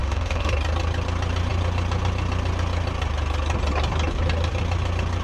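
1957 Case 310 Terratrac crawler loader's engine idling steadily.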